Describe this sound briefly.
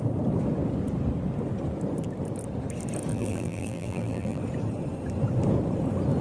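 Wind rumbling on the microphone in gusts over open water, a low rushing noise that swells and eases.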